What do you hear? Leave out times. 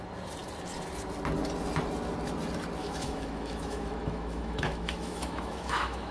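Scattered light metallic clicks and clinks as a cylinder is worked loose and pulled off the crankcase of a small OS FF-240 Pegasus model glow engine by hand.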